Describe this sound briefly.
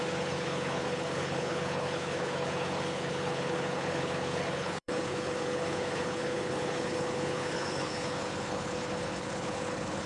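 Caterpillar D343 turbocharged six-cylinder diesel engine of a 250 kW generator set running steadily and loud.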